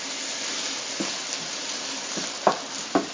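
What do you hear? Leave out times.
Corned beef hash with diced potatoes sizzling as it fries in a non-stick pan, while a wooden spoon scrapes and knocks against the pan.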